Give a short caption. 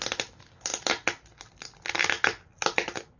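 Packaging being unwrapped by hand: irregular bursts of crinkling and rustling wrapping.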